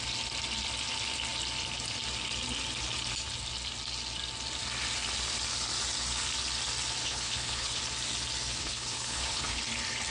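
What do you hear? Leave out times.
Two ribeye steaks frying in hot oil and juices in a nonstick skillet.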